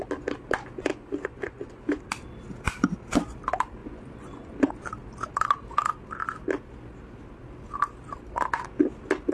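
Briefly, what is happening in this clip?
Close-up crunching of a hard piece of baked clay being bitten and chewed, a fast, irregular stream of sharp crisp cracks that runs on throughout.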